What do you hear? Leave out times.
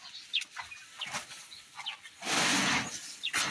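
A wheelbarrow load of soil tipped onto a heap.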